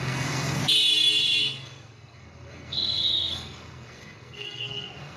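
Vehicle horn honking three times: a loud honk about half a second in lasting nearly a second, a shorter one past the middle, and a fainter one near the end, with an engine hum rising just before the first.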